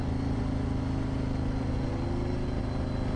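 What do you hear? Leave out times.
Yamaha Raider cruiser's V-twin engine running at a steady cruise, heard from the rider's seat with a steady rush of wind.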